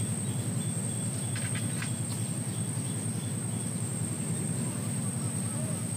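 Insects keeping up a steady high-pitched drone, with faint repeated ticks above a constant low rumbling noise; a few faint clicks about one and a half seconds in.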